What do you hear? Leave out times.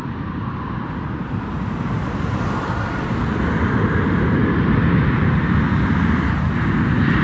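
WestJet Boeing 737's CFM56 turbofan engines spooling up to takeoff thrust.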